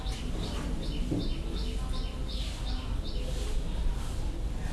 Soundscapes > Nature
Morning Ambience, Pai, Thailand (March 9, 2019)
Morning soundscape in Pai, Thailand, recorded on March 9, 2019. Features birdsong, gentle breeze and the peaceful early hours of the day.
Thailand, birdsong